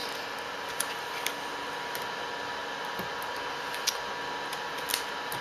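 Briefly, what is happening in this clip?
A few light, scattered clicks and taps of a replacement laptop LCD panel being handled and set into the lid, over a steady background hum.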